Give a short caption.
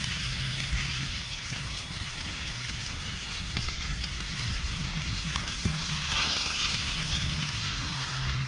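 Food frying, a steady sizzle with a few faint ticks, over a low steady hum.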